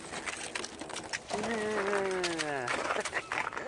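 Crusted snow and ice being pushed off a car with a snow brush, crunching and cracking in many quick clicks. About one and a half seconds in, a person gives one long, falling 'ooh'.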